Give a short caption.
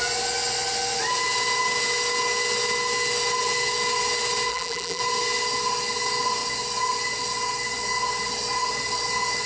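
Stand mixer motor running a flat beater through thick cake batter of butter, sugar and eggs.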